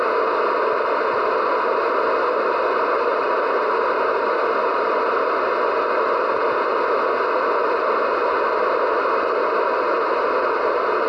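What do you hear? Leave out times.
CB radio hissing steady static through its speaker on an idle channel, with no one transmitting.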